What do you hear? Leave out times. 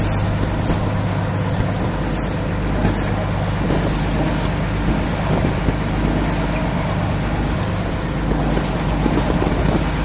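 Tour boat's engine running steadily while under way, a constant low drone.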